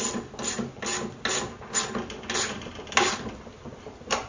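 Ratchet wrench clicking in repeated short strokes, about two a second, as the 7/16 bolt on the mower's self-propel drive linkage is tightened.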